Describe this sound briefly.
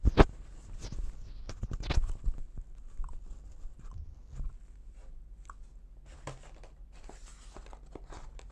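Close-up eating sounds of McDonald's french fries being bitten and chewed, with small wet clicks of the mouth.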